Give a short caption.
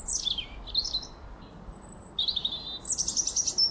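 A songbird singing a long series of varied, high-pitched phrases with rapid trills and pitch glides, separated by short pauses, over a faint steady hiss.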